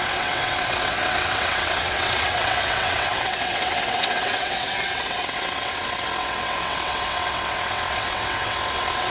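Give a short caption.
Two-stroke shifter kart engine running at speed, heard onboard as a dense, buzzy rasp.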